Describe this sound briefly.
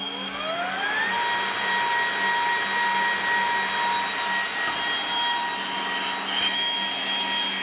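Milling motor of a Vitap Orbiter edge-banding machine switched on and spinning up.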